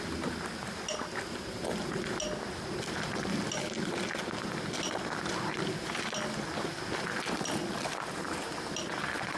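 Spirit box sweeping through radio stations: a steady hiss of static broken by irregular sharp clicks and short blips, a few each second.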